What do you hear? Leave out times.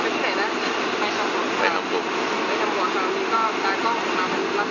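Steady airliner cabin noise, a constant drone with a low hum, with a woman talking over it.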